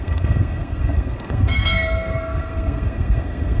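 Low rumbling noise with a few sharp clicks. Near the middle, a steady horn-like chord of several held tones sounds for about a second and a half and then stops.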